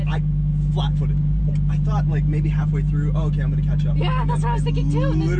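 Lamborghini Huracán Evo's V10 running, heard inside the cabin as a steady low drone, with people talking and laughing over it.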